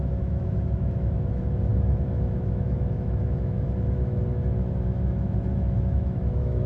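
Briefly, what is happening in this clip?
Interior of a Pesa Link class 632 diesel railcar under way: the diesel engine hums steadily over a low rolling rumble.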